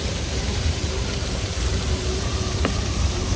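Steady rushing hiss with a low rumble and a faint steady hum underneath, broken by one sharp click about three seconds in.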